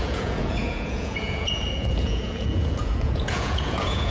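Badminton play: a few sharp racket hits on the shuttlecock and short squeaks of shoes on the court floor, over the low background noise of a sports hall.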